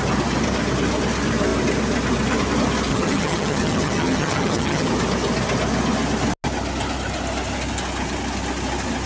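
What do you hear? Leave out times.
Tractor-driven Royal 2020 thresher running steadily under load, its drum and fan whirring over the tractor engine's steady low hum as crop passes through.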